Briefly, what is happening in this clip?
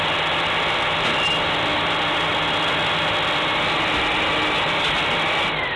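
Labrie Minimax garbage truck's engine running steadily at a constant speed.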